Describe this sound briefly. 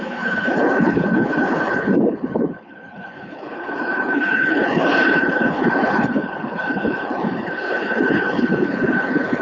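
Airbus A321neo airliner's jet engines running as it rolls along the runway: a steady high whine over a rough engine rumble.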